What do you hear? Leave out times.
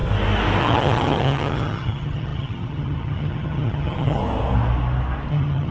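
City street traffic.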